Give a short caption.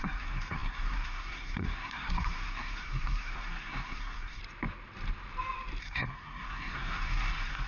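Mountain bike descending a rough dirt trail at speed: tyres rattling over dirt and roots, wind rumbling on the microphone, and sharp knocks as the bike jolts over bumps and drops.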